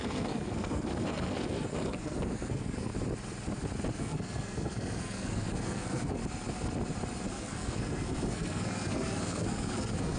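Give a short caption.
Wind rushing over the microphone of a moving motorcycle, with the Suzuki V-Strom's V-twin engine running steadily underneath.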